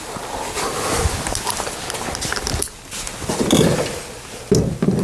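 Handling noise: rustling with a few scattered light knocks and clicks as a cordless drill-driver and the dehumidifier's plastic housing are handled. Right at the end the drill-driver starts to run on a housing bolt.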